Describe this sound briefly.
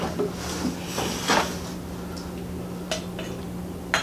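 Scattered clinks, clicks and knocks of a ceiling fan's light globe and its small retaining screws being handled and fitted against the light-kit housing.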